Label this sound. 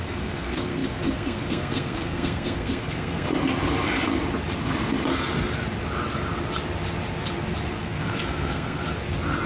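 safety razor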